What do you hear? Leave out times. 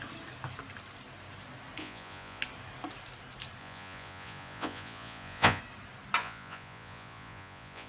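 A spoon stirring minced meat, sliced onions and spices in water in a pan, knocking and scraping against the pan at irregular moments.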